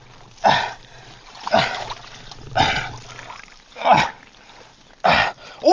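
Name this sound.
digging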